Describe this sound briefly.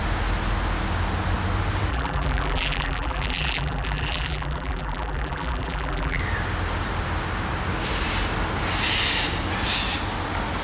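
Diesel locomotive engine running steadily with a low hum.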